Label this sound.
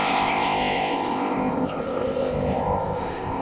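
model airplane engine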